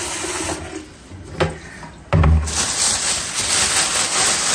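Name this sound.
water tap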